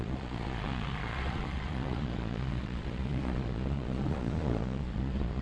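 Wind buffeting the microphone of a camera riding on a moving bicycle: a loud, steady low rumble with a hiss that swells about half a second in.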